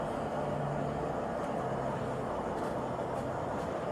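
A metal-melting furnace's burner running steadily with an even rushing noise while bronze melts in the crucible, with a few faint ticks about two to four seconds in.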